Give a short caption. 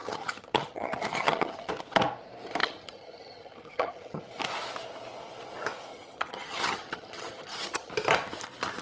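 Shiny wrappers of Fleer Retro hockey card packs crinkling and rustling as the packs are pulled out of a cardboard display box and stacked, in uneven bursts with many small clicks and taps.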